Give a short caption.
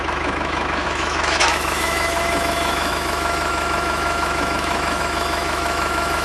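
A steady engine-like motor running sound with a low hum, broken by a few sharp clicks.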